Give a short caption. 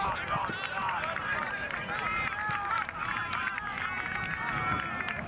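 Several voices shouting and calling out during a soccer match.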